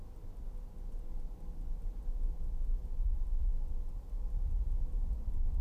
Belvederis, Lithuania, in the rain pipe
recorder placed in the long rainpipe at the wall of abandoned Belvederis mansion